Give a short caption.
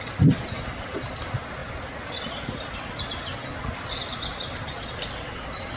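Griffon vultures feeding at a carcass.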